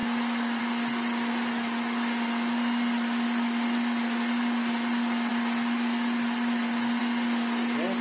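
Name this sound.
blender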